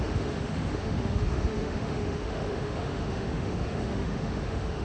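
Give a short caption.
Street traffic rumbling steadily, with a faint constant engine hum running through it.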